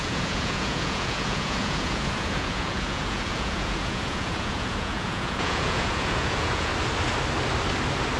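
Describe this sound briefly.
Waterfall rushing steadily, an even wash of falling water.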